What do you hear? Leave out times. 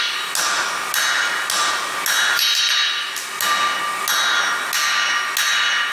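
Blacksmith's hand hammer forging a glowing steel bar on an anvil.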